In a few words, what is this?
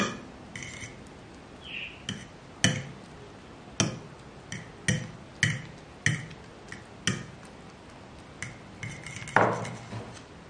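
fork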